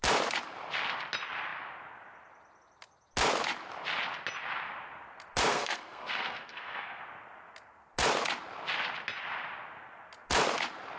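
Five unsuppressed 5.56 shots from an AR-15 special purpose rifle, fired singly two to three seconds apart, each sharp report followed by a long echo that dies away over about two seconds. A fainter clang of a hit on steel comes back about a second after several shots.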